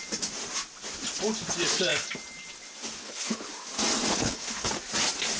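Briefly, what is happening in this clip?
Irregular knocks and scrapes of cavers' boots and gear moving over rock in a mine passage, with a few brief voices.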